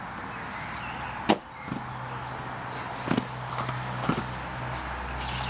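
Inline skates on concrete: a few sharp clacks as the skates strike the ground, the loudest about a second in, over a steady rush.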